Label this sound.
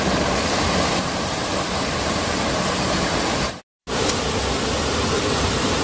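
stream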